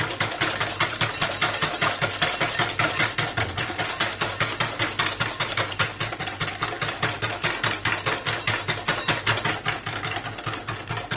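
Whisk beating fast against a glass bowl in a quick, even rhythm of clicks and scrapes, several strokes a second. The egg yolks and sugar are being tempered: hot lemon juice is added while they are whisked constantly so the eggs don't cook.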